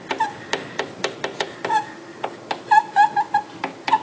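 Chalk writing on a blackboard: a string of quick taps and scrapes as the letters are stroked out, with a few short chalk squeaks, most of them about three seconds in.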